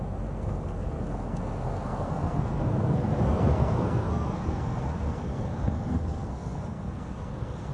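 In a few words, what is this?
wind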